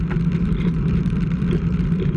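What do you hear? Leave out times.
Steady rush and rumble of wind on a bike-mounted GoPro's microphone at riding speed on a road bike, mixed with tyre noise on the tarmac.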